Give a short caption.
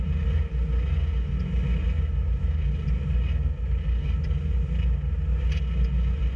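Boat engine running steadily while underway: a constant low drone with a steady hum above it, never changing in speed.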